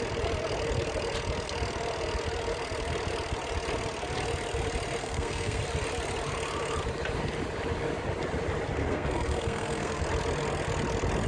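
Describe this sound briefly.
Steady low mechanical hum with one thin tone held throughout, typical of an engine or motor running.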